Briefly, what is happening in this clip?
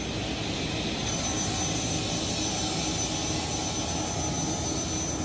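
Steady running noise of woodworking shop machinery.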